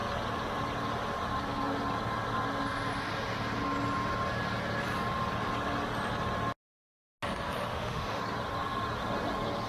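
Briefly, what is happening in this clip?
Steady drone of farm feeding machinery running, the silage bunk feeder and silo chute equipment.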